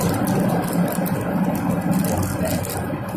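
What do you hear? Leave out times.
Small clear plastic seed packet crinkling and clicking as fingers handle it and pick out seeds, in irregular little crackles over a steady background hum.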